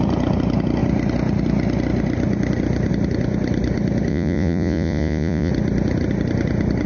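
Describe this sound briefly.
Giant-scale radio-control model airplane engine running steadily at low throttle.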